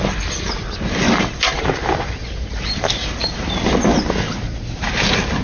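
Gloved hands rummaging through a wet bag, with irregular rustling and shifting of the fabric and one sharp knock about a second in.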